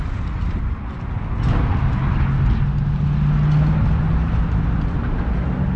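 Wind rumbling over the microphone, with a low steady hum coming in about one and a half seconds in.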